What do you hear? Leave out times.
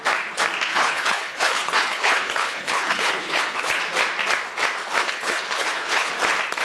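Audience applauding: dense, steady clapping from many hands.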